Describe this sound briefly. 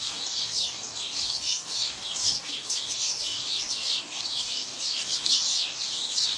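A flock of house sparrows chirping: many short, high chirps overlapping in a continuous chatter.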